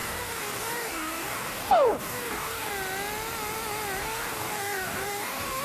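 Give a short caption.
Air-powered grinder fitted with a wire wheel, brushing scale and oxidation off fresh TIG root-pass welds: a steady high whine whose pitch wavers as the wheel bears on the metal.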